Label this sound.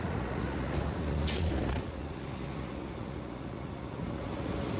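subway train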